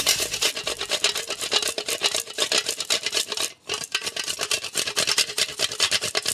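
A bar of chocolate grated on a flat metal hand grater, rapid rasping strokes with a brief pause about three and a half seconds in.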